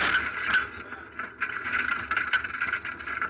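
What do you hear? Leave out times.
Rally car engine running hard, heard from inside the cabin, while loose gravel and stones clatter against the car's underside in many sharp ticks and knocks. The level rises and falls in stretches.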